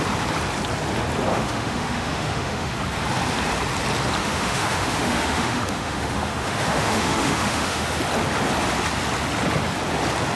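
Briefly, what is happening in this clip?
Low surf washing onto a sandy beach, with steady wind noise.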